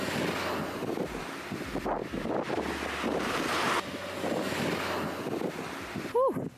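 A car driving past close by on a street, its tyre and engine noise mixed with a steady rush of wind on the microphone. The noise swells and then changes abruptly about halfway through.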